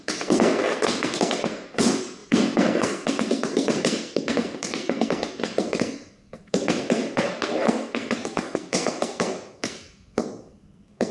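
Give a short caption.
Tap shoes striking a floor in an unaccompanied improvised tap dance: quick runs of sharp metal taps in clusters, broken now and then by brief pauses.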